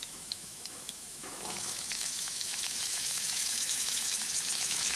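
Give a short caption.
Garlic, fenugreek seeds and dried chillies crackling gently in hot mustard oil in a kadai, with scattered small pops.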